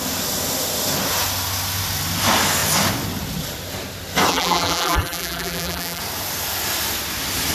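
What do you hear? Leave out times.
Hot water extraction carpet-cleaning wand being pulled across carpet: a steady rush of vacuum suction over the hum of the extraction machine.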